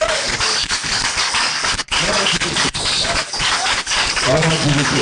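Congregation clapping hard and fast, with voices calling out over the clapping now and then.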